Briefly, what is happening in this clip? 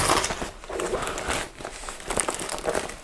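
Brown kraft-paper mailer being torn open and crinkled by hands, with tissue paper rustling inside as the contents are rummaged through. Irregular rustles and tears.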